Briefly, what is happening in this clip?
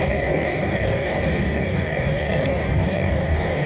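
Freight train cars, tank cars and boxcars, rolling past on the track: the steady noise of steel wheels on rail, even throughout.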